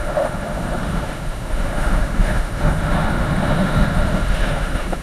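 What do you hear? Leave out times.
Mountain bike tyres rolling over a wet gravel track and through puddles, a steady crunching, wet rush with many small clicks and rattles from the bike.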